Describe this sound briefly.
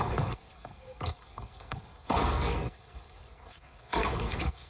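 Tennis balls bouncing on a hard court and being struck by rackets during a doubles rally: a scatter of sharp pops and knocks.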